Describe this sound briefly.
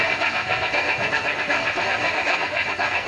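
Balinese kecak chant: a chorus of men's voices repeating rapid, interlocking 'cak' syllables as a dense, steady rhythmic chatter.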